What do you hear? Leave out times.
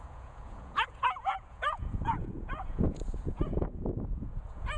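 Dog yapping excitedly while playing.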